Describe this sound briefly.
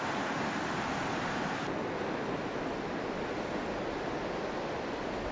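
Surf breaking and washing on a beach.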